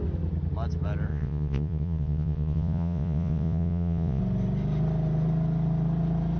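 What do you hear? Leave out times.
Turbocharged Polaris RZR side-by-side's engine running while driving slowly over a rocky trail, heard from inside the cab.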